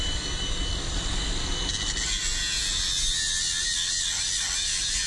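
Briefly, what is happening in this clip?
Handheld angle grinder starting with a steady high whine.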